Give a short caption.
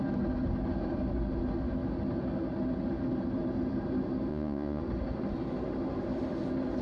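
BNSF intermodal freight train passing, a steady continuous sound weighted to the low end with a few steady tones running through it.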